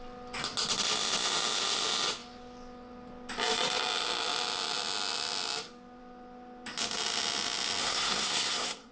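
MIG welder tack-welding steel tubing: three bursts of arc crackle, each about two seconds long, with a steady hum in the pauses between them.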